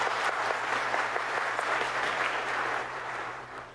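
A congregation applauding, fading away over the last second.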